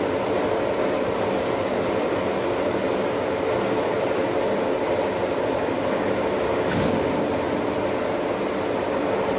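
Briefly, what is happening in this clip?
Automatic silage packing machine working through its cycle.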